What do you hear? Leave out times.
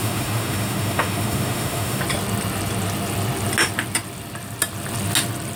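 Mapo tofu sauce with ground meat sizzling steadily in a pan as tofu cubes are added and stirred with a spatula. A few sharp knocks of utensils against the pan.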